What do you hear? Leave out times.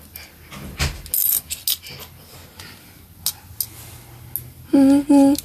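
Small plastic LEGO pieces clicking and clinking, with a plastic parts bag rustling in short bursts.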